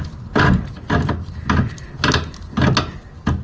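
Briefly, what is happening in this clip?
A string of irregular metal clunks and scrapes as the pivot bolt is worked out of the rear joint of a VW T5 Transporter's lower suspension arm, freeing the arm to drop.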